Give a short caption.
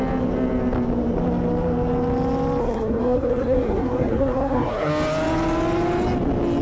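Several superbike engines running hard at highway speed, heard from a rider's own bike with wind noise on the microphone; their pitches creep slowly upward as they accelerate.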